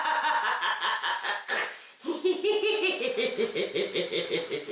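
A woman laughing in two long bouts, with a short break about two seconds in.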